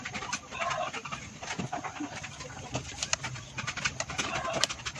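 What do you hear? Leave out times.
Geared hand-cranked coil winder turning steadily, its gears clicking rapidly as copper wire is wound onto a transformer bobbin. A bird coos now and then in the background.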